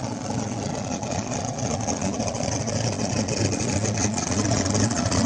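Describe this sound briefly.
Boosted small-block drag race car engines idling and revving on the track, with rising and falling revs.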